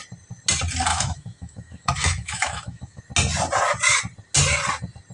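Steel ladle scraping around a steel kadai while thick rose-petal chutney is stirred, in about five rasping strokes of about half a second each.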